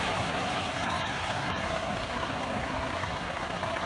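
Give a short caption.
Diesel engines of FDNY fire engines running and pulling away along a street.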